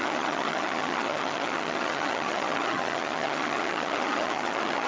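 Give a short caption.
Steady rush of flowing river water, an even hiss with no pauses.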